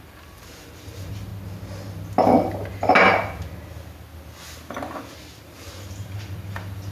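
Steel kitchenware clanking: two sharp metal knocks close together about two to three seconds in, the second the loudest, and a lighter clink about four and a half seconds in.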